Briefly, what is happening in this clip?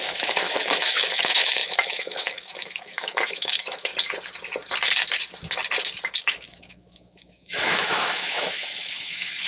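Hot oil in a cast-iron skillet sizzling and crackling as a flour-coated chicken breast is laid in to fry.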